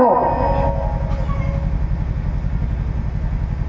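A woman's voice trails off on a falling word at the start, then a steady low rumbling hum with a fast, even flutter carries on through the pause.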